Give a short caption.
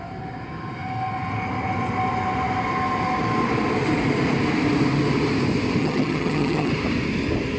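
Freight train of open coal wagons passing close by.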